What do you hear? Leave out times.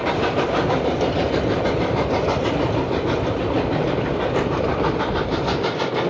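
Narrow-gauge steam locomotives hauling freight: a steady, rhythmic working exhaust with the wheels of the boxcars clattering over the rail joints.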